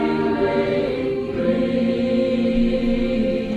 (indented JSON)
{
  "title": "cologne, filmhaus, filmhaus choir",
  "description": "first performance of the cologne based filmhaus choir conducted by guido preuss - recording 01\nsoundmap nrw - social ambiences and topographic field recordings",
  "latitude": "50.95",
  "longitude": "6.95",
  "altitude": "50",
  "timezone": "Europe/Berlin"
}